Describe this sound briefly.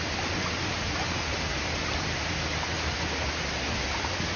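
Steady rush of a shallow rocky forest stream.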